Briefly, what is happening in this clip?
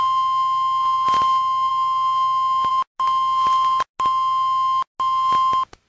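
NOAA Weather Radio warning alarm tone.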